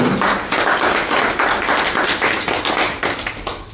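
A small audience applauding, a dense scatter of hand claps that thins and fades out near the end.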